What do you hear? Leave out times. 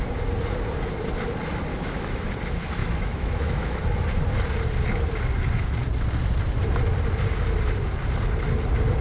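Skis running over snow with wind buffeting a helmet-mounted GoPro's microphone: a steady low rumble and hiss.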